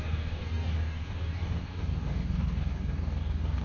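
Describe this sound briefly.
Supercharged engine in a Chevrolet truck revved in a series of quick blips, each rising and falling in pitch.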